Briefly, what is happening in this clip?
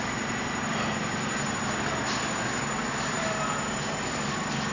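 Steady outdoor background noise: a constant high thin whine over a low hum, with a few faint ticks and no distinct event.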